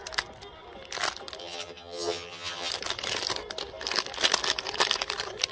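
Plastic ice lolly wrapper being crinkled and torn open by hand: a run of irregular crackles and rustles.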